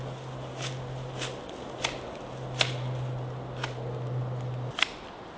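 Dry water reed crackling in a series of sharp snaps, roughly one every two-thirds of a second, as reed bundles are worked along the roof ridge. A low steady hum runs underneath and stops about four and a half seconds in.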